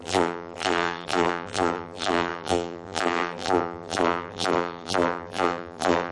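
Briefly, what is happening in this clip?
Knife chopping a bell pepper on a cutting board.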